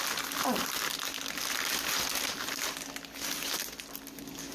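Thin clear plastic bag crinkling as it is handled and the items inside are pulled out, busiest in the first few seconds and softer near the end.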